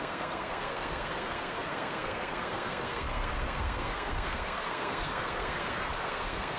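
Shallow moorland stream babbling over rocks, a steady rushing. Intermittent low rumbling on the microphone joins in from about two and a half seconds in.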